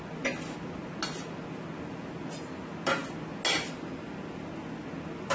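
A metal utensil clinking against the gas stove's cast-iron burner grate, about six sharp, irregular knocks, as a sada roti is turned directly over the open flame. The loudest knock comes nearly three and a half seconds in.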